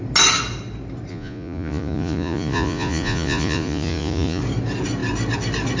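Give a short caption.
Wire whisk scraping against a pan while béchamel sauce is whisked, in several bursts of quick strokes with pauses between.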